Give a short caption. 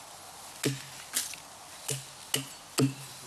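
Knife blade chopping into a wooden stick held against a log, cutting a point onto a stake.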